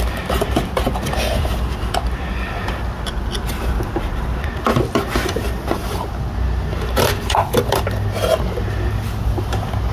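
Small flat screwdriver prying at a plastic wiring clip: scattered light clicks and scrapes, with a cluster of sharper clicks about two-thirds of the way through.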